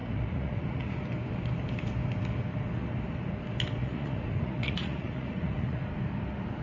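Steady low background hum, with a few light clicks and taps, the sharpest about three and a half and four and a half seconds in.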